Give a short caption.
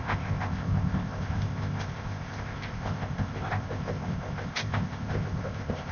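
RESTA mobile crusher running while it crushes concrete rubble: a steady, low-pitched mechanical rumble with scattered sharp clatters of broken concrete and stone falling off its discharge conveyor.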